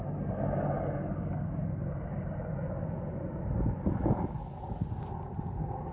Apache flypast
air, flight, Helicopter, military